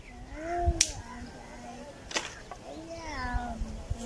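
A cat meowing twice, two drawn-out calls that rise and fall in pitch. Between the calls there are two sharp knocks of firewood being chopped.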